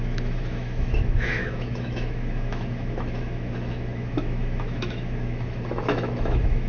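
Metal spoons clicking and scraping in plastic soup bowls as people eat, with scattered light clinks and a few quicker clicks near the end, over a steady low hum.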